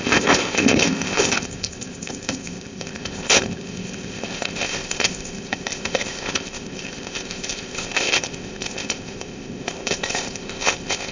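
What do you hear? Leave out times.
Dry bamboo poles clacking and knocking against each other and against a wooden log frame as they are handled and laid in place.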